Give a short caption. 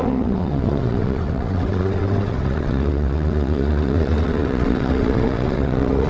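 Motorcycle engine heard from the rider's seat, its revs rising and falling again and again through the gears, with wind rumbling on the microphone.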